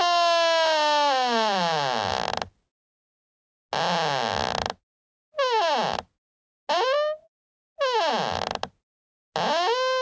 French Plastic Window Creaks (x5 Long // x5 Short).
Gear: AKG C411